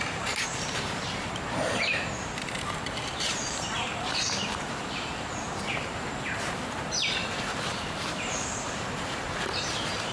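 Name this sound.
knife carving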